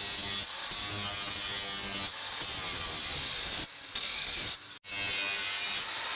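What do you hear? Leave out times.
Angle grinder grinding a steel knife blank: a steady high motor whine over the rasp of the abrasive disc on the metal. The sound breaks off for an instant a few times and picks up again.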